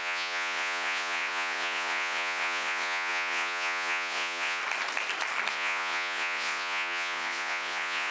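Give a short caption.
Audience applauding.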